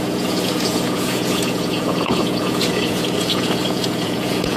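Small plastic parts of a CO2 drop-checker being handled on a table: a few light clicks and taps, the sharpest near the end, over a faint steady hum.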